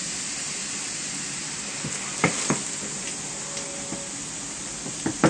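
Compressed independent-spring mattress unrolling and expanding inside its plastic wrap: the plastic crinkles and pops in scattered short crackles, a couple about two and a half seconds in and a cluster near the end, over a steady hiss.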